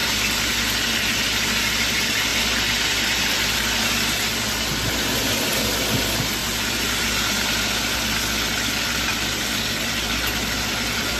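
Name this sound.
frying meat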